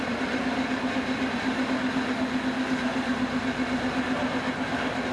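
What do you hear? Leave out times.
Small diesel shunting locomotive's engine running steadily: a low drone with a fast, even pulse.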